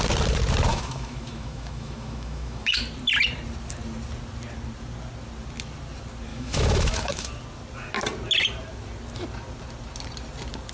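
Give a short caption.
Caged budgerigars making scattered short, high chirps.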